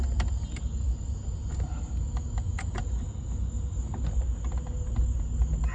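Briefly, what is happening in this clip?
A rooster crowing several times, with scattered light clicks of hand tools as screws are run in.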